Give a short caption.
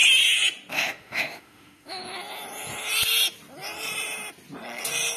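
Newborn piglet squealing over and over, shrill and loud, while it is held and its needle teeth are clipped with cutters. The cries come in a string with short gaps.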